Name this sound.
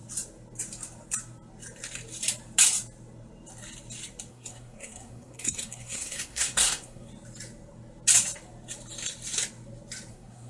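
kitchen utensils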